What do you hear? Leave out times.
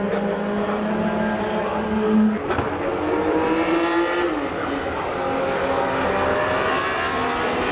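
Historic race car engines on the circuit, several cars at once.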